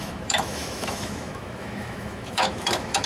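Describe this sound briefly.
Scattered metallic clicks and clinks of a wrench working a power steering line nut on the steering gear, the fitting just broken free.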